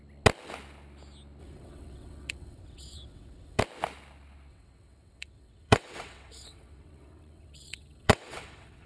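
Four single shots from a 9mm Glock pistol, fired slowly at about two to three seconds apart, each sharp report trailing a short echo. A few fainter ticks fall between the shots.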